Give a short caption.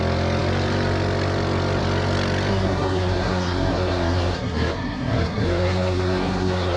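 Linhai 400S Dragonfly ATV engine running under load.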